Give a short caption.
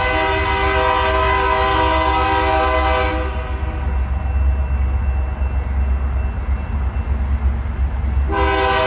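A freight diesel locomotive's air horn blows a chord in three blasts as the train approaches.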